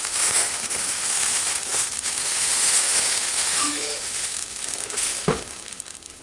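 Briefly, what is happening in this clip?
Foil and plastic packaging crinkling and rustling as it is handled and pulled open.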